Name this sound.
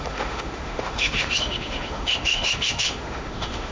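bird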